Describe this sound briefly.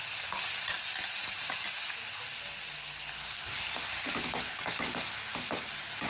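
Mustard seeds crackling and popping in hot oil in a frying pan.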